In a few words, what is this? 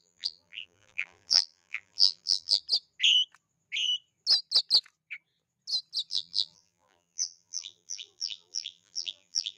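shrike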